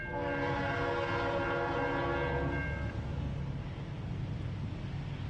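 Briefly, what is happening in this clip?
Air horn of a Norfolk Southern ex-Conrail GE C40-8 diesel locomotive on an approaching train.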